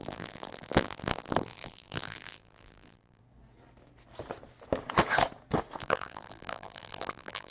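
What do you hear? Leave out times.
Hands unwrapping and opening boxes of 2014 Finest baseball cards: plastic wrap crinkling and tearing, cardboard boxes and card packs rustling, with irregular sharp clicks and snaps.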